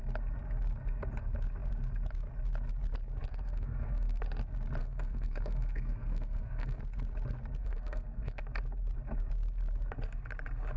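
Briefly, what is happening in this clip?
Mountain bike riding over rough dirt singletrack, heard from a bike- or rider-mounted action camera: a steady deep wind rumble on the microphone with continual rattling and knocking from the bike over stones and roots.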